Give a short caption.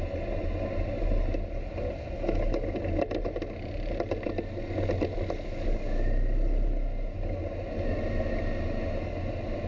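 Off-road vehicle's engine running steadily as it travels over a rough dirt trail, with scattered knocks and rattles from the bumpy ground.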